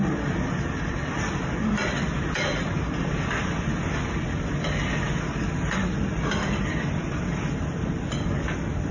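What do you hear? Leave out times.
Metal utensil stirring a creamy chicken and vegetable filling in a skillet on the stove over a steady low sizzle, with sharp clinks of the utensil against the pan now and then.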